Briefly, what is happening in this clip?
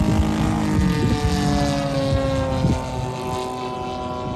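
Radio-controlled Boeing F4B scale biplane's engine and propeller on the takeoff run, the note climbing in pitch and getting louder as it accelerates.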